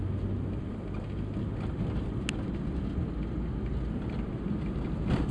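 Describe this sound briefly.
Engine and road noise heard from inside a moving car, a steady low rumble whose engine note shifts up and down a few times, with a few scattered clicks.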